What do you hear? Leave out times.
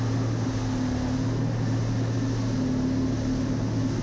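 Outboard motor running steadily at speed, a constant low hum with no change in pitch, under the rush of water along the hull and through the wake.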